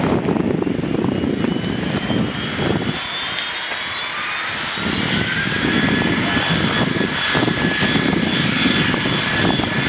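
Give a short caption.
A Boeing 757-200F freighter's twin jet engines spool up to take-off thrust: a whine rises in pitch.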